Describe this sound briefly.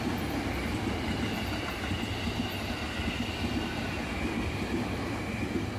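JR Kyushu 811 series electric train passing at speed.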